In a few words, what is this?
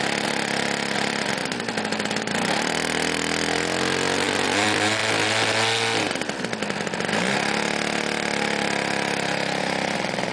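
model airplane engine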